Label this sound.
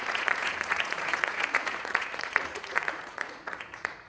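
applause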